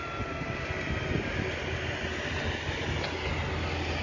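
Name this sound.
rooster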